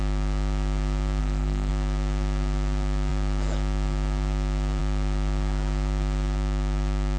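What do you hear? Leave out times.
Steady electrical mains hum, a low drone with a buzzy series of overtones, unchanging in level.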